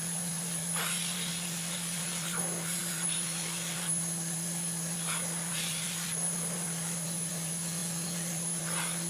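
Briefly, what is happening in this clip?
Desktop CNC router cutting a pocket in a pine board. The spindle runs with a steady high whine over a constant hum, while the stepper-driven axes whir in short rising and falling sweeps and the bit gives off scattered sharp ticks as it bites into the wood.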